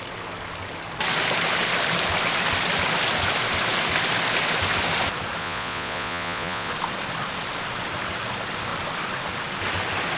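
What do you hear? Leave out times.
Steady rushing and splashing of flowing water, a stream of water spilling into a trout pond. Its loudness jumps abruptly up and down several times.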